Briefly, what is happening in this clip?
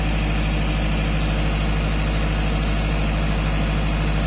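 Diesel engine of a crane-manipulator truck running steadily, a loud low drone that holds one pitch without revving up or down.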